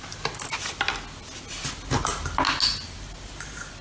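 Light clicks and clinks of small metal camera-shutter parts and a small round container being handled on a workbench. The loudest pair of sharp knocks comes about two and a half seconds in, the second with a short high ring.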